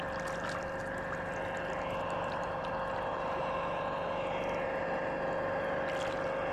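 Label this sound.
motor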